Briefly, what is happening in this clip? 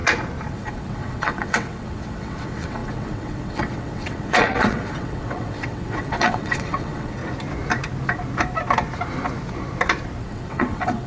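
Scattered light metal clicks and clinks of rear drum-brake hardware (shoes, return springs, adjuster and cable) being handled and fitted on the backing plate of a 1981 K5 Blazer.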